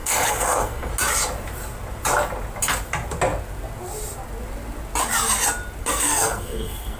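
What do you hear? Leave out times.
A steel spatula scraping and stirring dry-roasted semolina in a metal kadai in short, irregular strokes.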